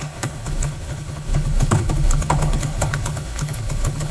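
Typing on a computer keyboard: faint, irregular key clicks, with one louder keystroke about two seconds in.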